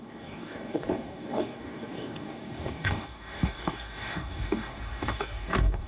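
Scattered knocks and rustling of a person getting into a parked SUV, with a low rumble of handling noise in the second half. One sharp, loud knock comes right at the end, like a car door shutting.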